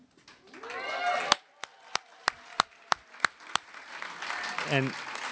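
Audience applause with a run of loud, evenly spaced hand claps close to the microphone, about three a second for a little over two seconds, after a brief voice. The applause greets an award winner.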